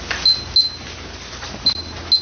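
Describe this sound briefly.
About five short, sharp clicks, each with a brief high-pitched ring, coming at irregular intervals over a steady low hum.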